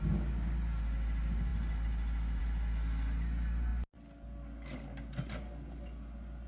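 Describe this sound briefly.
Excavator's diesel engine running steadily.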